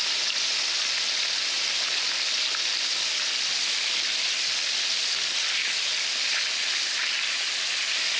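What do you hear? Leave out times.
Breaded walleye fillets shallow-frying in hot oil in a frying pan: a loud, steady sizzle.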